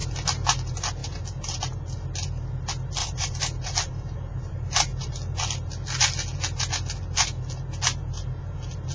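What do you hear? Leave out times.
A 4x4x4 speed cube being turned rapidly by hand: its plastic layers give off quick irregular flurries of sharp clicks and clacks, with short lulls between flurries, over a steady low hum.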